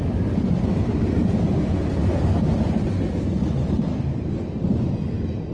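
Last cars of a loaded freight train rolling past on the rails: a heavy low rumble of wheels on track that eases off near the end as the final car goes by.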